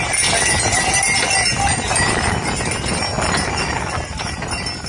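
Horses pulling carts past a crowd, hooves on dry ground, with many voices chattering throughout.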